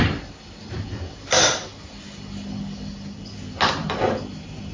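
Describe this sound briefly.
Three separate household knocks and clicks.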